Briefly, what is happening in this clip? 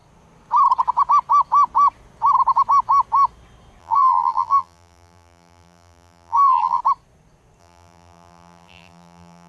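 Zebra dove calling: bouts of rapid, stuttering cooing notes, each bout made of about four short phrases, the first the longest.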